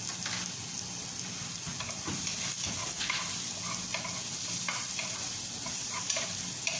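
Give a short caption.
Chopped onion and ginger sizzling in hot oil in a frying pan while a wooden spatula stirs them. The spatula scrapes and knocks lightly against the pan many times over the steady frying hiss.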